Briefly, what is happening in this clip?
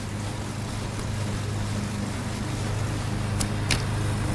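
Steady low hum and wind and tyre noise of a bicycle rolling along a paved road, slowly getting louder.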